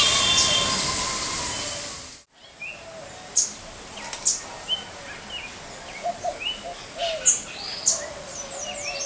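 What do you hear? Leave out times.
Hoffmann's woodpecker calling: repeated fast, rolling rattled churrs, some long and held, with other birds calling behind.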